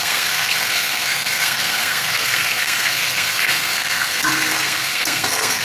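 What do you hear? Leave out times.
Chopped onions and whole spices sizzling steadily in hot oil in a kadhai while a spatula stirs them. Two sharp clicks.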